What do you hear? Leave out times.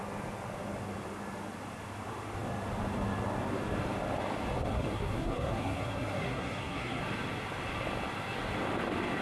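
Mi-24P attack helicopter in flight: the whine of its twin turboshaft engines over the sound of its main rotor, the level swelling and fading as it manoeuvres.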